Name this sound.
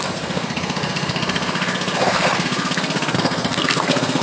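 boat engine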